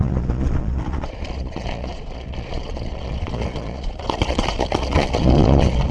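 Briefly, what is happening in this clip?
Downhill mountain bike rolling fast down a dirt and loose-stone trail: tyres rumbling over the ground, the bike rattling over stones, and wind buffeting the microphone.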